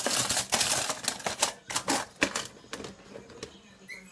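Stainless steel spoons and forks clattering against each other and the sides of a plastic utensil holder as they are dropped in: a dense run of metallic clinks for about two seconds, then scattered clicks that die away.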